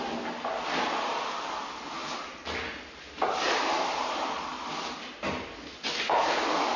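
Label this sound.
plastering trowel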